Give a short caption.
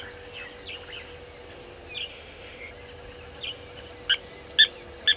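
Blacksmith lapwings giving sharp, metallic 'tink' calls like a hammer striking an anvil.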